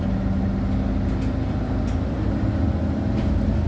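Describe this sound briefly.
Interior of a ZAZ city bus on the move: steady engine and drivetrain hum with road noise and a few light rattles.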